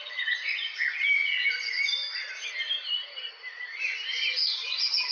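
Chorus of several songbirds singing at once, a dense run of overlapping chirps and whistled phrases with no pause.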